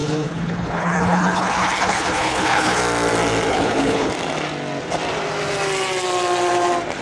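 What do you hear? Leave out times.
NASCAR Next Gen Chevrolet Camaro ZL1 race car's pushrod V8 at race speed. It revs up through the gears, its pitch climbing and dropping back at each shift, several times over.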